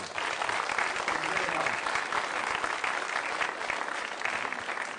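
Audience applauding, a dense patter of clapping that starts abruptly.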